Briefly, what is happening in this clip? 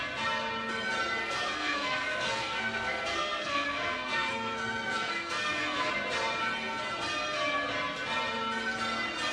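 A ring of eight church bells, mostly cast by John Taylor & Co. with two Whitechapel trebles, rung full circle by hand from the ringing room below. The bells strike one after another in steady, evenly spaced falling sequences that repeat over and over, each stroke ringing on into the next.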